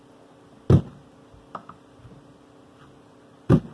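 Two short knocks of a plastic Speedstacks stackmat timer being handled on a wooden desk, about a second in and again near the end, with a couple of faint ticks between.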